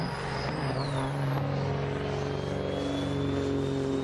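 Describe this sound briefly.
Loaded turbo-diesel semi truck pulling hard under full throttle, with a high turbo whistle over the engine.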